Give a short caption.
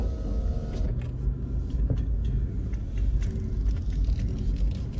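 Steady low rumble inside the cabin of a 24-year-old Toyota 4Runner on the move: engine and road noise, with a few faint clicks.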